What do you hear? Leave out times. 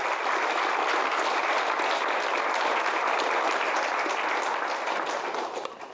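Audience applauding, starting at once and holding steady.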